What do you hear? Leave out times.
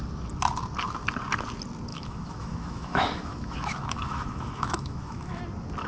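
Small gritty crunches and scrapes as a rubber sluice riffle mat and a flexible sluice mat are handled and bent over a plastic gold pan, grains of sand and gravel shifting on them.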